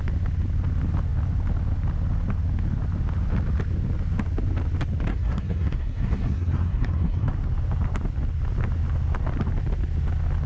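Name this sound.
motorcycle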